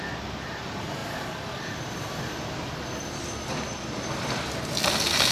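Steady engine and traffic hum from an earthworks site, with a tracked excavator working. About four and a half seconds in, a louder rushing noise starts as earth pours down the dug face from the excavator.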